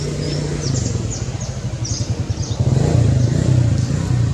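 A motor vehicle engine running nearby, a low steady hum that grows louder about three seconds in. A few short, high chirps sound in the first two seconds.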